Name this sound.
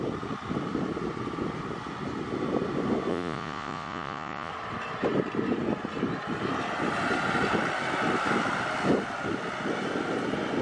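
tractor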